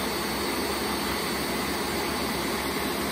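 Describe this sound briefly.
Ninja Professional countertop blender running on its high setting, blending salsa: a loud, steady motor whine.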